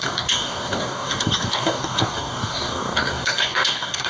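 Scattered light metallic clicks and ticks as the bearing cap and its bolts are fitted and tightened onto a VSC pump's bearing housing, with two sharper clicks a little past three and a half seconds in.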